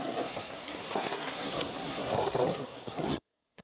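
Chiropractic adjustment of the neck and upper back: rubbing and rustling of clothing against a clip-on microphone, with a few short cracks from the patient's joints, 'very crunchy'. The sound cuts out abruptly about three and a half seconds in.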